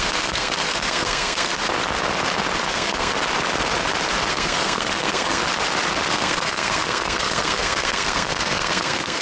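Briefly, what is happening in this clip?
Steady rain, with many sharp taps of single drops through the hiss.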